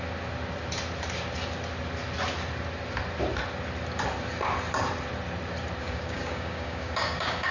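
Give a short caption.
Stainless steel bowl clinking and ringing as hands toss and mix chopped chicken shawarma meat in it.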